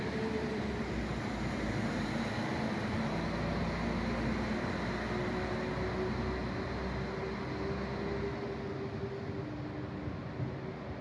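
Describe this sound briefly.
Transport for Wales Class 197 diesel multiple unit pulling out of the platform: its underfloor diesel engines run up under power, the engine note rising in steps as it accelerates past and away.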